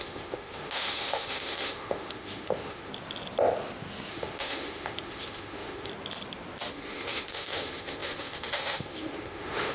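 Kittens' paws and claws clicking and skittering on laminate flooring as they pounce on a feather toy, with one sharp knock about three and a half seconds in.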